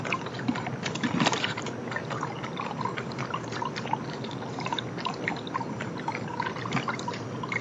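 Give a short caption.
Small backyard barrel fountain trickling faintly, with a steady run of water and scattered small drips and splashes.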